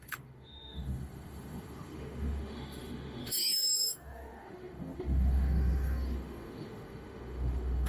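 Metal handling noise as a thick grinding disc is tried on the spindle of a Caowang CW1336 wall chaser: low rubbing and knocking, one ringing metallic clink about three and a half seconds in, and a few sharp clicks near the end. The disc does not fit, because the spindle sits too low for its thickness.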